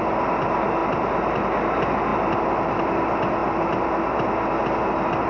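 Volvo FH16 truck's 16-litre straight-six running at cruising speed, heard as a steady drone with road and tyre noise. A faint, even ticking comes about three times a second throughout.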